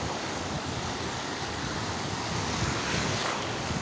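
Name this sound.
ocean waves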